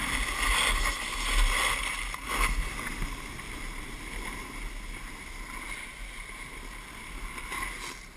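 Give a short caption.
Wind rushing over the camera's microphone and the hiss and scrape of edges carving packed snow during a fast downhill ride, rising and falling with the turns.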